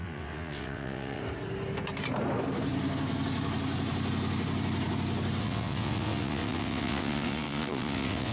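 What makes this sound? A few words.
boat engine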